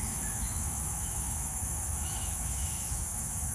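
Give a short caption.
Steady high-pitched insect drone.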